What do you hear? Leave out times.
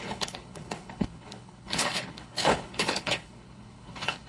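Scattered light clicks and taps of makeup being handled, a brush knocking and working against a plastic eyeshadow palette, coming irregularly and sometimes in little clusters, over a low steady hum.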